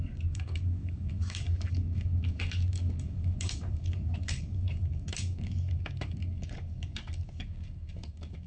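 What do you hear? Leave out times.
Sharp little plastic ticks, one after another at an irregular pace, as the snap-in locks of an LED TV backlight's reflector sheet are pressed into place by fingertip; each tick is the sign of a lock seating properly.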